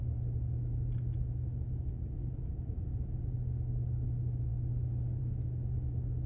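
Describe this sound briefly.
Steady low drone of a car's engine and tyres heard from inside the cabin while cruising along a two-lane road, an even hum with no change in speed.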